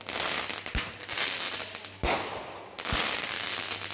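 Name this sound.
fireworks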